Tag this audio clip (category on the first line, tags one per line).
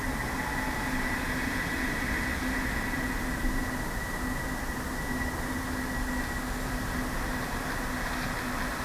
Soundscapes > Nature
alice-holt-forest
artistic-intervention
natural-soundscape
sound-installation
nature
modified-soundscape
Dendrophone
phenological-recording
weather-data
field-recording
soundscape
data-to-sound
raspberry-pi